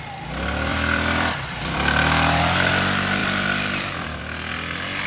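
Yamaha scooter engine revved hard twice, rising in pitch each time, as the rear wheel spins and slides across the grass. It then falls back toward idle near the end.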